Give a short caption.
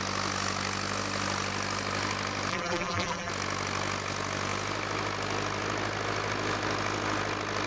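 Zetor Crystal 8011 tractor's four-cylinder diesel engine running steadily under load as it pulls a plough through the soil.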